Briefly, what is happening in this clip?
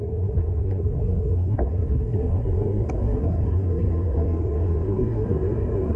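Steady wind and road rumble on a bike-mounted GoPro's microphone while the bicycle is ridden.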